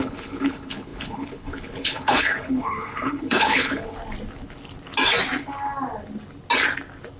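Metal spatula scraping and knocking against a wok as chicken pieces are stirred in a little liquid, in four short, separate strokes.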